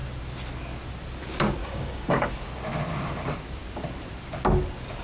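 Small sharp metallic clicks from a bullet jacket and swage die being handled in a Corbin bench swaging press: two light clicks a little over a second apart, then a louder one near the end.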